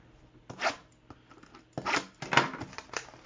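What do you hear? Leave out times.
Plastic shrink-wrap and cardboard being torn open on a sealed trading card hobby box, in a string of short ripping and crinkling bursts with pauses between them.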